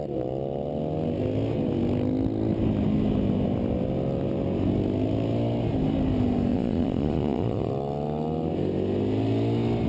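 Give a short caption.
KTM 525 supermoto's single-cylinder four-stroke engine under hard race riding, heard from on board: the revs rise and fall over and over as the rider accelerates, shifts and brakes through the corners.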